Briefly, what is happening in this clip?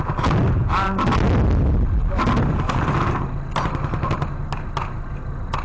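Scattered blank-round gunfire during a staged WW2 battle: many sharp shots at irregular intervals over a continuous low rumble.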